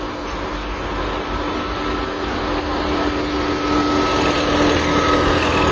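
A steady engine drone under a rushing noise, slowly growing louder.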